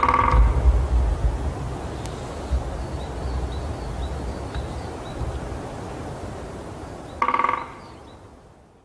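A woodpecker drumming: two short, rapid rolls, one about half a second in and one near the end, over a low wind rumble and faint high bird chirps. The sound fades out shortly before the end.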